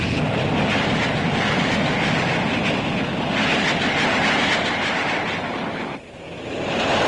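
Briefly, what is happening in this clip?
Jet aircraft engines with a continuous rushing roar and a high steady whine.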